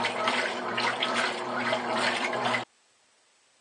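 Top-loading washing machine agitating a load of clothes in water: churning, sloshing water over a steady hum. It cuts off suddenly about three seconds in.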